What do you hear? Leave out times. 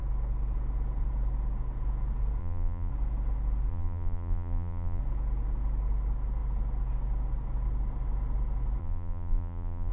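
A car driving through city traffic, heard as a steady low rumble of engine and road noise.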